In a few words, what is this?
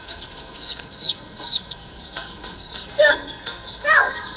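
chick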